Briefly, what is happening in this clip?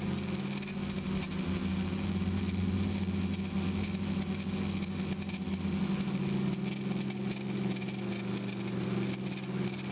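RC model airplane's engine and propeller droning as heard from a camera on board the plane, the pitch stepping up and down several times with throttle changes, over steady wind rush.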